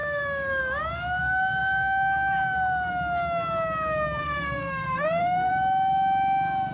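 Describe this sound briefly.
A siren wailing.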